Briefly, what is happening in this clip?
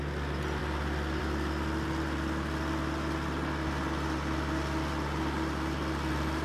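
Komatsu PC120 hydraulic excavator's diesel engine running steadily while the machine digs.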